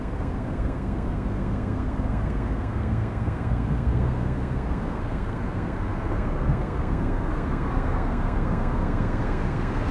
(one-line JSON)
{"title": "Berlin: Vermessungspunkt Friedelstraße / Maybachufer - Klangvermessung Kreuzkölln ::: 12.01.2012 ::: 01:17", "date": "2012-01-12 01:17:00", "latitude": "52.49", "longitude": "13.43", "altitude": "39", "timezone": "Europe/Berlin"}